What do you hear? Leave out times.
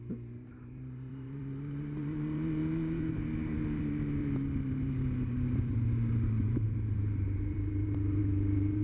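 Engine of a moving road vehicle running steadily under way, over steady road and wind noise.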